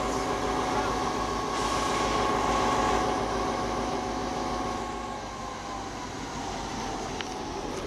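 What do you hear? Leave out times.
Diesel locomotive engine running as the locomotive moves past, a steady multi-tone drone.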